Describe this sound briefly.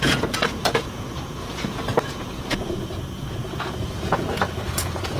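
Scattered, irregular light clicks and metallic taps of hand tools being handled under a vehicle.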